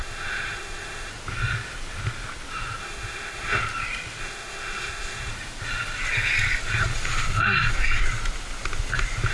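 Low rumble of wind and movement noise on a helmet-mounted camera's microphone, with faint trail noise. A short falling cry, like a distant voice, comes about seven and a half seconds in.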